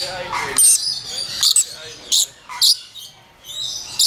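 Lories giving short, high-pitched calls, about five in all, spread across the few seconds.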